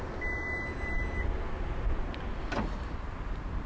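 Ford F-150 Lightning's powered frunk lid closing: its warning beep sounds as one steady high tone lasting about a second near the start, over a low background rumble. A short click follows a little past halfway.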